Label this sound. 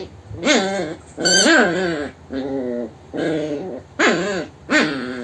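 dog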